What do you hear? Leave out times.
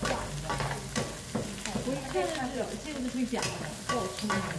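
Vienna sausages and sliced garlic sizzling in a wok while being stirred and tossed with two wooden spatulas.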